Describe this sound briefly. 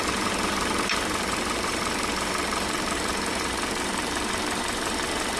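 Car engine idling steadily under the open hood, running at roughly 900 to 1200 rpm.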